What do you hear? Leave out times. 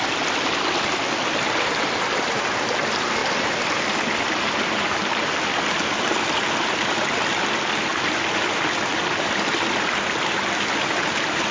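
Small mountain brook rushing and splashing steadily over rocks and little cascades.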